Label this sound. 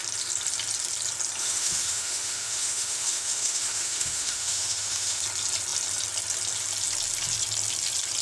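frying food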